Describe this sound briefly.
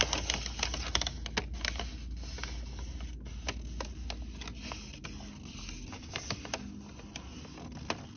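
Paper and packaging being handled: rustling and crinkling of a toy pack's paper insert.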